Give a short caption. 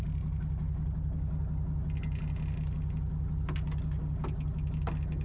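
A boat engine droning steadily at a low pitch.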